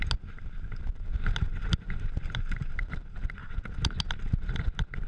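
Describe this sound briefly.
Mountain bike riding fast down a rough, wet trail: tyre rumble, wind buffeting the microphone, and frequent rattles and knocks from the bike striking rocks and roots.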